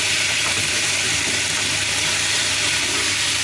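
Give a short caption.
New potato strips, green beans and bacon sizzling in a frying pan while being stirred and turned with long cooking chopsticks, a steady frying hiss with a low hum underneath.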